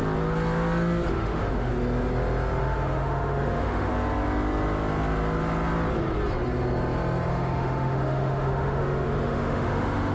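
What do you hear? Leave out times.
BMW 325 Cup race car's engine, heard from inside the car, pulling hard on track.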